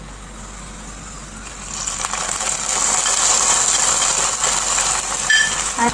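Hot ghee with fried cashews and raisins poured from a small frying pan onto the sago payasam, sizzling as it hits the milk. Near the end there is one sharp metal clink.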